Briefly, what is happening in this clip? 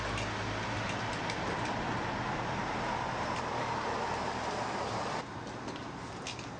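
Steady road traffic noise with a low engine hum.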